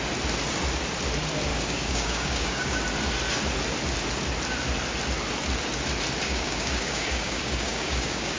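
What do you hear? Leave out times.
Steady rain falling, with many small drop ticks close by and a low rumble underneath.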